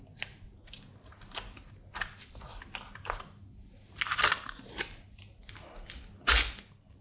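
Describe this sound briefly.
Strips of blue masking tape being torn off and pressed onto an acrylic panel: a run of short, irregular rips and crackles, with a few louder tears standing out.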